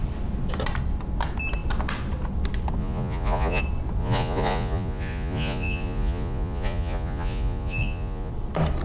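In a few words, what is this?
cassette player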